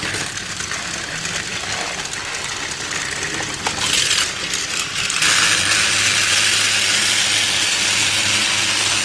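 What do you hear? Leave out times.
Battery-powered TrackMaster toy engines running on plastic track, their small motors and gears whirring and rattling steadily.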